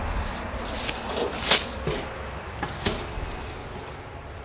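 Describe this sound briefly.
Knocks and footfalls at the entry door and steps of a fifth-wheel RV as someone climbs inside.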